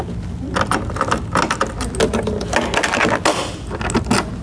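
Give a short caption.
Keys jangling, with clusters of clicks and knocks, as the top cover of a DS200 ballot scanner is lowered shut and locked.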